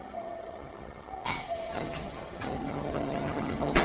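Door-closing sequence aboard a Hankyu 6300 series train: a two-note chime repeating about every second and a half, then a loud air hiss from the pneumatic door engines starting about one and a half seconds in, and the sliding doors thudding shut near the end.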